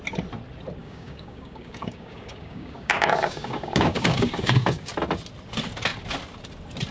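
Water slapping at a boat's side. From about three seconds in there is a run of loud, irregular splashes and knocks as a hooked tautog thrashes at the surface and is brought up over the gunwale.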